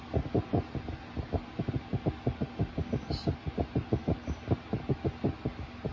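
Upright garment steamer running, its steam head sputtering in a rapid low pulsing of about seven beats a second.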